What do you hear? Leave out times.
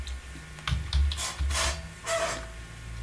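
Typing on a computer keyboard: a run of irregular keystroke clicks with short pauses between them.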